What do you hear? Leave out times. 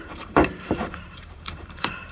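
A spoon scraping and knocking in a cup of soft homemade chocolate: a run of irregular sharp clicks and taps, a few of them louder knocks.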